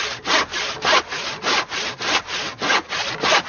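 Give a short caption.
Hand saw cutting through wood.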